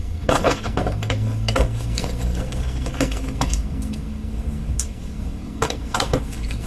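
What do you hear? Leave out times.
Irregular small clicks and taps of a precision screwdriver working the screws out of a Lenovo IdeaPad 110-15IBR laptop's plastic bottom panel.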